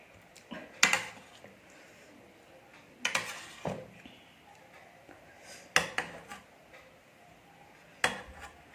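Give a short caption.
Metal spoon clinking and scraping against a stainless steel compartment tray as rice and curry are mixed and scooped.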